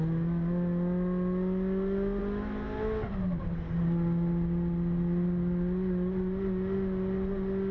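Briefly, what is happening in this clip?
Rotrex C30-supercharged Toyota 2ZZ-GE four-cylinder engine at full throttle on track, heard from inside the cabin. It climbs steadily in pitch through the gears.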